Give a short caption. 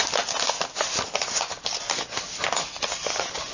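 Paper and clear plastic sheets rustling and crinkling as hands handle a homemade cardboard folder and its acetate pocket, in a string of irregular crinkles and light taps.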